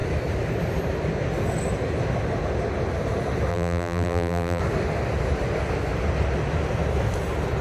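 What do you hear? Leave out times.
Autorack freight cars rolling across a steel truss bridge: a steady noise of wheels on rails with no let-up.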